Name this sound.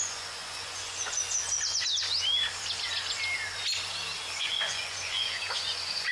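bird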